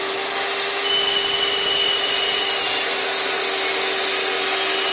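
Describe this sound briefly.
Evolution S380CPS 15-inch dry-cut metal chop saw running at full speed with a steady whine as its carbide-tipped blade cuts through 1¼-inch aluminum angle.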